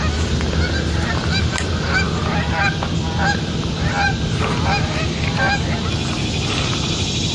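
Waterfowl honking in a string of short calls across the middle of the stretch, with one sharp click about one and a half seconds in. A soft hiss comes in near the end.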